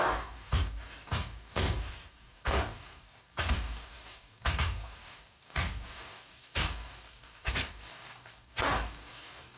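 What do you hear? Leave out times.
Bare feet stepping and stamping on a pile of individually wrapped fortune cookies on a hard floor, crushing them.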